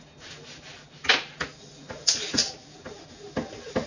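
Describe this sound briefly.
A dampened non-scratch scouring pad scrubbing the metal-lined base of a kitchen under-sink cabinet: soft rubbing strokes.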